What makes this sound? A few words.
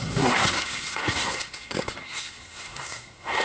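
zipper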